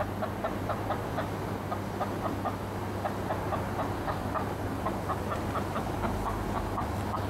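Black chicken clucking continuously as it forages, a steady run of short clucks about three a second.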